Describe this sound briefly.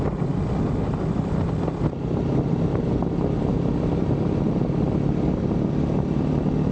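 GPX motorcycle engine running at a steady cruising speed, a constant engine note over wind and road noise.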